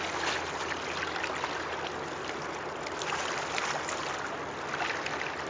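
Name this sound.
water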